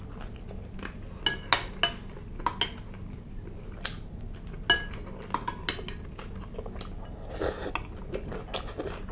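A metal spoon clinking and scraping against a glass salad bowl in irregular sharp knocks, several ringing briefly, with chewing between them.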